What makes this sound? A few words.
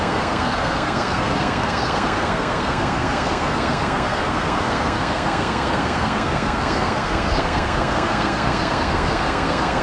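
bird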